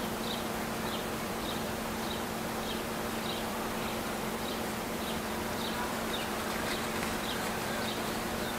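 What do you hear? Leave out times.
Insects: a steady low buzzing hum.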